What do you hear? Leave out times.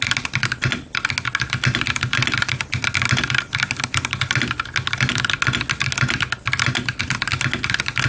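Fast, continuous typing on a 60% mechanical keyboard with Akko V3 Cream Blue tactile switches in an aluminium case and plate, each keystroke a clack.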